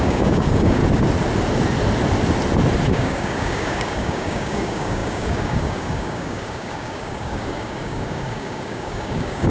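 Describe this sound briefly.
Wind buffeting the microphone in uneven low gusts.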